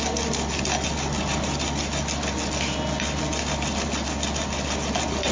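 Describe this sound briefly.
Peeled hard-boiled egg being grated on a small flat stainless steel hand grater: faint, quick, repeated scraping strokes over a steady low hum.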